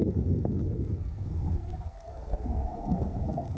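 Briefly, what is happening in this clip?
Water sloshing around a waterproof action camera at the surface.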